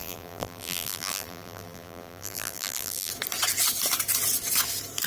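Metallised plastic wrapper of a small wafer bar crinkling and crackling as fingers handle it. The crackles are sparse at first and come in a busy flurry from about two and a half seconds in, with a sharp crackle near the end. A faint steady hum lies under it.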